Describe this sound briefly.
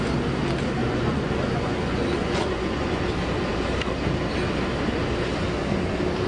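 A bus's diesel engine running steadily at idle, heard close by at the open luggage hold, with a few light knocks as suitcases are pushed into the hold.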